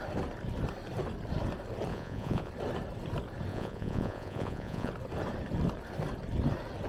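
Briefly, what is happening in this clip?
Wind rushing over the microphone of a handlebar-mounted camera on a moving bicycle, mixed with tyre noise on asphalt and frequent small, irregular knocks and rattles from the bike.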